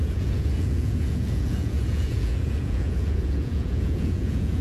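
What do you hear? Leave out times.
RJ Corman freight train rolling past: a steady, loud rumble of wheels on rail, with a few sharp clicks and squeals from the wheels now and then.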